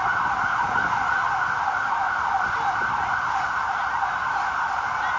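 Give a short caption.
A siren sounding in a fast yelp, its pitch sweeping rapidly up and down without a break.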